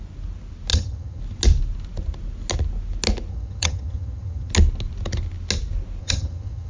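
HyperX SoloCast USB microphone being handled and tilted on its desk stand pivot, giving about nine sharp, irregularly spaced clicks over five seconds.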